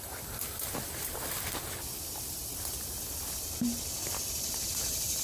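Footsteps and rustling of leaves and brush as someone pushes through thick vegetation, with scattered soft clicks and a single sharper thump about three and a half seconds in.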